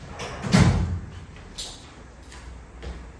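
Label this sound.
bangs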